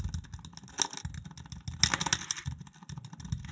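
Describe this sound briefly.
A steel lock pick scraping and clicking against the sliders inside a Capstone 12-slider bike lock's keyway, in irregular bursts of small clicks. The sliders are being raked at random under light tension to set them one by one. A low rumble runs underneath.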